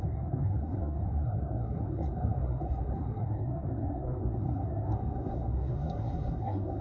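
Steady low road rumble inside the cabin of a moving car.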